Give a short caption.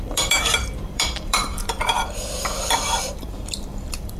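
Close-up eating sounds: chewing, with a metal spoon clinking and scraping against a glass bowl of soupy masala Maggi noodles in scattered clicks.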